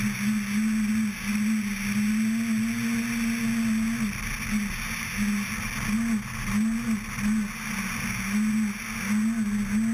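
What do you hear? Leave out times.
Citroën C2 R2 rally car's four-cylinder engine at full throttle, revving hard, rising through the gears and dropping back again and again as the driver shifts and lifts for corners. A steady rushing of tyres on the snowy road runs underneath.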